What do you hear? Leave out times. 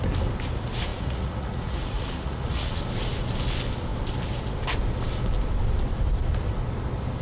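Steady low outdoor rumble.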